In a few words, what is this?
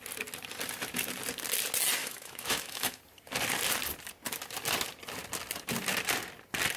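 plastic bag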